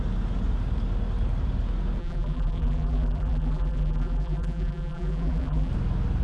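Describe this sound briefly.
Steady low rumble of the catamaran's engine, running steadily, mixed with wind buffeting the microphone.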